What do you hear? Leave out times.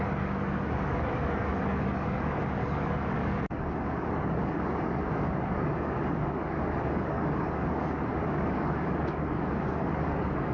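Airbus A320 cabin noise in flight: a steady roar of airflow and jet engines with a deep rumble.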